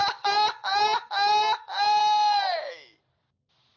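A run of about five loud honking calls, each held at a steady high pitch, growing longer, the last and longest dying away about three seconds in.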